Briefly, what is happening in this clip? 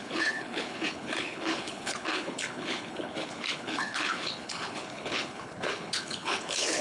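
Chewing and crunching of crisp panipuri shells filled with spiced water, as short irregular crunches and clicks.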